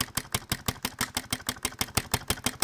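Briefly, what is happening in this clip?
Flame-gulper vacuum engine running steadily.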